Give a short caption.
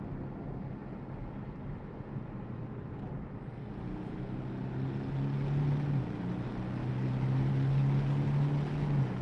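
Porsche 718 Cayman S's 2.5-litre turbocharged flat-four engine pulling on the road.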